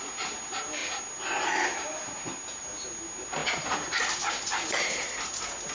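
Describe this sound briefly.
Cairn terrier panting.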